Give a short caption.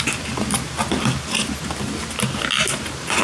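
Hands handling a smartphone and its cardboard box: irregular small clicks, taps and scrapes of fingers on the box insert and the film-covered phone as it is lifted from its tray.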